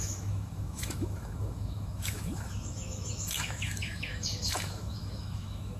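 A homemade resin popper lure jerked across a pond's surface, giving five faint sharp pops about one a second that stop about four and a half seconds in. Small birds chirp in between.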